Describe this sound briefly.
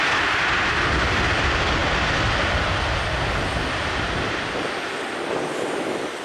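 Boeing 737 jet airliner's engines passing.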